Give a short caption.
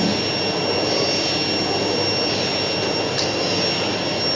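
Canister vacuum cleaner running steadily with a high motor whine as its floor nozzle is pushed over a rug.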